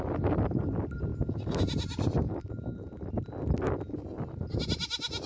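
Goats bleating: two loud bleats, one about two seconds in and a longer one about five seconds in.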